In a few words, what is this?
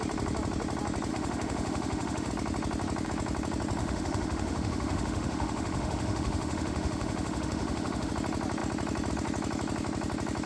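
engine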